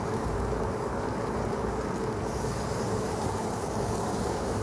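Yoder YS640 pellet grill running: a steady hum with an even hiss, a little more hiss from about halfway through.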